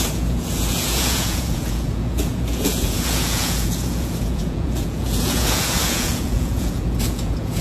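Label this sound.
rake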